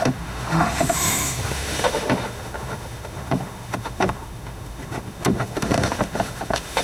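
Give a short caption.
Scattered clicks and light knocks of a hand screwdriver working a screw loose from the plastic instrument-cluster bezel of a Dodge Caravan dashboard, with hands and sleeve rubbing against the trim.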